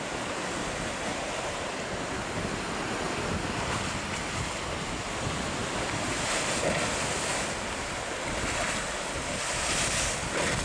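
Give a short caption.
Rough sea surf breaking and churning in a steady rush, with wind buffeting the microphone.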